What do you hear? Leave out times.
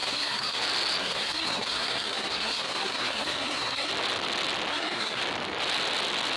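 Steady rush of wind buffeting an action camera's microphone on a moving motorcycle, with road noise underneath and no clear engine note.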